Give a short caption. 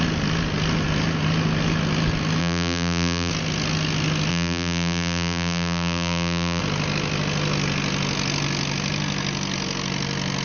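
Antique tractor engine running hard while pulling a weight-transfer sled.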